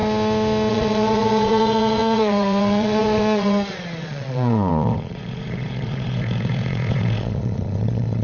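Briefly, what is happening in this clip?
Makita EM250 brush cutter engine being pull-started: a couple of short starter pulls.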